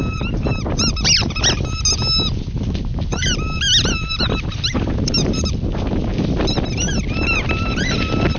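Large Jindo-mix dog whining in runs of short, high-pitched calls that rise and fall in pitch, in several bouts with short pauses, over a low rumble of wind on the microphone.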